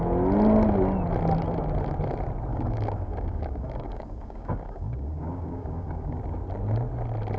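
Toyota AE86's 4A-GE four-cylinder engine heard from inside the cabin. It revs up about half a second in and drops back, then runs at low revs with a brief rise near the end. A short knock sounds about four and a half seconds in.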